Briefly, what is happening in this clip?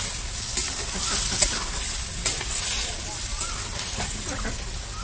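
Pork and potato pieces sizzling as they fry in a metal kadai, stirred with a metal spatula that clicks and scrapes against the pan.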